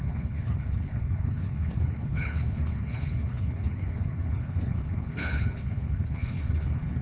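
Steady low rumble with four short, soft breathy snuffles from kittens as one climbs over the sleeping pile.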